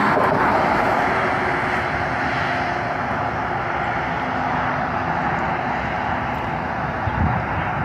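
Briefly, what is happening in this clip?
Road traffic passing close by, with two cars going past loudly.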